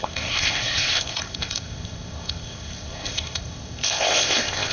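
Hooked king salmon thrashing and splashing at the surface beside the boat, over a steady low hum. A couple of sharp clicks come about one and a half seconds in, and a louder burst of splashing starts near the end.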